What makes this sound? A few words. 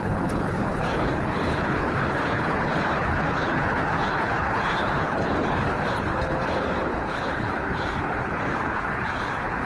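wind noise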